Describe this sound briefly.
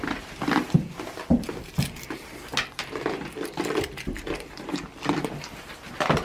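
Goats feeding on Christmas tree branches: a dense, irregular run of crackling, crunching and rustling as they bite, tug and chew.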